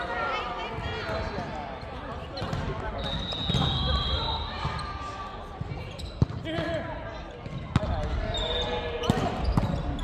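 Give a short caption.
Volleyball rally on a hardwood gym court: the ball struck by hands and forearms in sharp slaps, sneakers squeaking briefly on the floor, and players calling out to each other.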